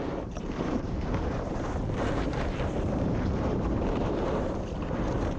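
Wind rushing over the microphone while a snowboard carves down a groomed slope, its edge scraping across the snow in swells with each turn.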